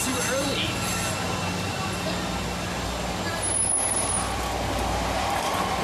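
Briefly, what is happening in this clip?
A CTA Red Line subway train pulling into an underground station.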